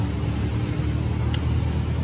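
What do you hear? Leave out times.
Steady low outdoor background rumble.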